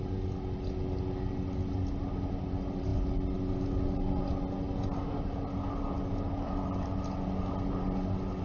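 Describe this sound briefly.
Steady engine hum.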